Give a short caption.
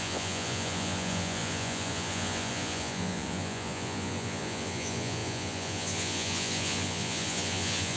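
Steady rush of water from the Fountain of Wealth, the large bronze-ring fountain, falling and flowing across its wet stone floor.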